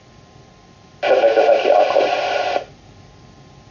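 Short air traffic control radio transmission heard over an airband receiver: about a second and a half of garbled, narrow-band voice that switches on and cuts off abruptly, with faint hiss around it.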